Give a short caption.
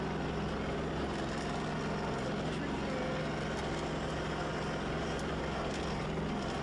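Tractor engine running steadily as the tractor drives along, heard from the driver's seat.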